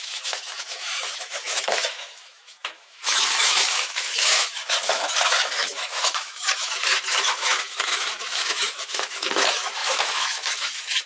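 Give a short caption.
Rustling and crackling of a rolled diamond-painting canvas and its plastic protective film as hands unroll it and smooth it flat, with many small clicks and scrapes.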